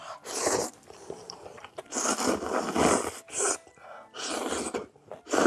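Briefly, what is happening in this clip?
Close-miked slurping of spicy Korean ramen noodles, several loud wet slurps.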